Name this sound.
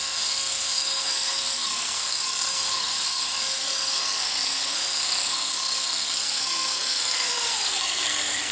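RC helicopter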